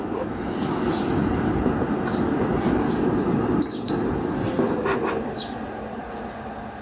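Kakao Friends Ryan KFM-001 wireless mouse being handled and turned over in the hands: soft rubbing of skin on the plastic shell with a few faint clicks. About three and a half seconds in, a short high beep lasting about a third of a second is the loudest sound.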